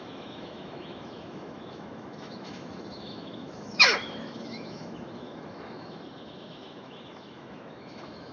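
A jackdaw gives one short call, falling in pitch, about three and a half seconds in. Small birds chirp faintly over a steady outdoor background hiss.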